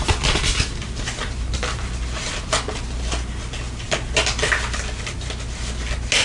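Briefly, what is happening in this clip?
A tarot deck being shuffled by hand.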